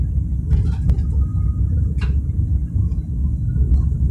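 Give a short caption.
Bombardier NGT6/3 tram running on the rails, with a heavy low rumble, a steady motor tone and scattered sharp clicks.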